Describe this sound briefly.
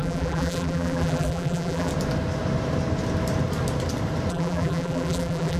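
Las Vegas Monorail train rumbling and slowing as it pulls into a station, heard from inside the car.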